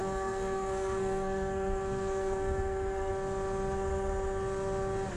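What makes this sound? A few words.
scooter engine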